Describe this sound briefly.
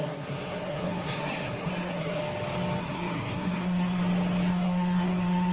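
Straw hammer mill and pellet mill production line running, crushing straw.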